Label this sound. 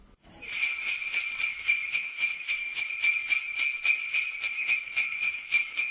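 sleigh bells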